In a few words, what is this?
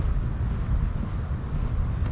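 insect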